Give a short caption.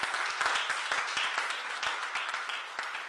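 Audience applauding.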